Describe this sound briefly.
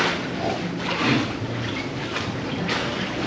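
Swimming pool water sloshing and splashing in irregular surges, as when a dog is swimming.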